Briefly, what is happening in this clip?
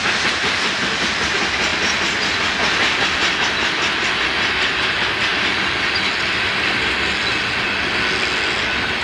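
Freight train of tank cars and covered hoppers rolling past, the steel wheels running on the rails in a steady, continuous noise.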